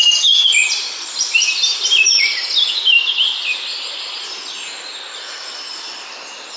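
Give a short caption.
A songbird singing rapid, varied phrases of high chirps and trills in two bouts.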